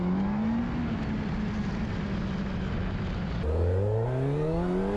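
Suzuki Hayabusa's 1340 cc inline-four on its stock exhaust, accelerating: the engine note rises through the first second, holds for a few seconds, then climbs again from low near the end.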